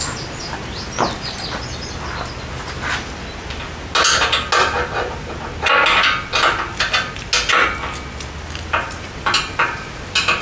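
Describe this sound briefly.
Irregular metallic clicks and clinks of hand tools and bolts working on a metal dumbbell rack frame during assembly.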